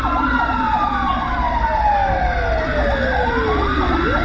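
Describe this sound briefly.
Fire truck sirens wailing, more than one at once.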